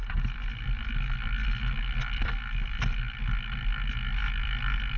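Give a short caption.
Downhill mountain bike descending a rough trail, heard through the riding cameras' own microphones.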